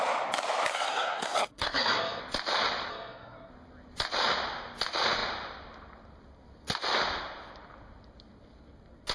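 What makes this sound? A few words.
pistol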